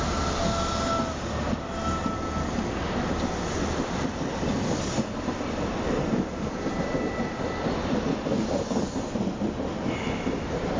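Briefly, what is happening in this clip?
InterCity 125 high-speed train rolling past along the platform: steady wheel rumble and clatter over the rail joints.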